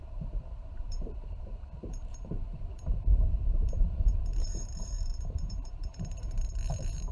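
Wind buffeting the camera microphone as an uneven low rumble, with scattered light clicks and a thin high whine that becomes steady from about halfway.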